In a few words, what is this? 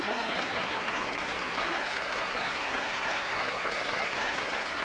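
audience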